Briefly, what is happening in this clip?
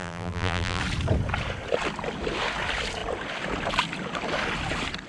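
Water splashing and trickling against the hull of a moving Old Town Predator fishing kayak, in small irregular splashes.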